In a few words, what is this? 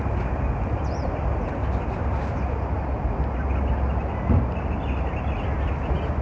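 city ambience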